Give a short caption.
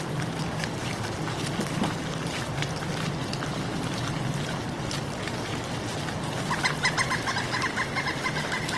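Pileated woodpecker calling.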